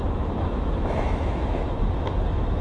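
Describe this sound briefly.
Street traffic noise.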